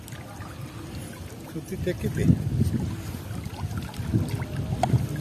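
Low, noisy rumble of wind and small waves at a muddy shoreline, with faint voices now and then, growing louder near the end.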